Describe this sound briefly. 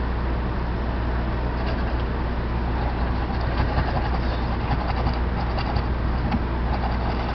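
A small paintbrush dabbing and scratching faintly on a canvas over a steady low hum.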